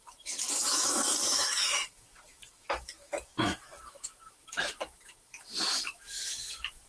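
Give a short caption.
Close-up mukbang eating sounds: wet chewing clicks throughout.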